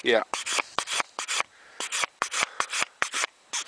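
Nicholson file card's short steel bristles scrubbed back and forth across a metal file in quick, scratchy strokes, about six a second, with a brief pause near two seconds in. The card is clearing brass pinning lodged in the file's teeth.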